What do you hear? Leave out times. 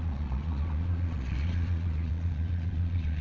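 Union Pacific diesel locomotive pushing at the rear of a loaded coal train, its engine rumbling steadily as it rolls away and slowly fades.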